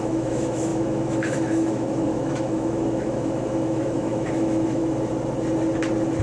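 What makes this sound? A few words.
paper towel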